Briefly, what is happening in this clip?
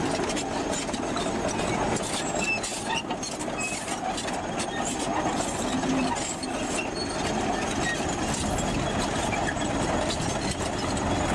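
Crawler bulldozer moving over crushed rock: its diesel engine running steadily while the steel tracks clank and rattle over the stones in a dense, continuous clatter.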